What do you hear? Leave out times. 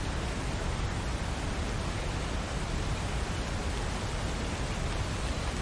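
Steady, dense rain.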